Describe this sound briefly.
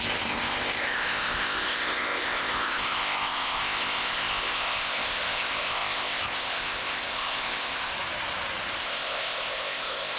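Water running in a small creek, a steady rush.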